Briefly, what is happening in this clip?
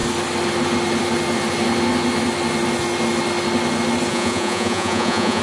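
Table saw with a 24-tooth alternating top bevel blade ripping acrylic glass sheets: a steady, loud noise of motor and cutting with a few held tones from the spinning blade.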